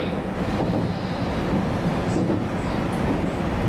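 Running noise of a JR Kyushu YC1 series diesel-electric hybrid railcar heard inside the cab: a steady rumble of wheels on rail and drivetrain as it rolls along, with faint high-pitched tones briefly in the second half.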